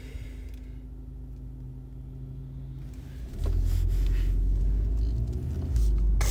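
Car cabin noise from a moving car: a steady low engine and road rumble that grows much louder about three and a half seconds in. A short rush of hiss comes near the end.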